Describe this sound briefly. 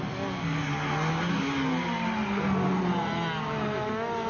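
Honda Civic 1.6 four-cylinder petrol engine being driven hard on a circuit, its pitch climbing and dropping again and again as the car accelerates, shifts and slows for corners, with some tyre squeal.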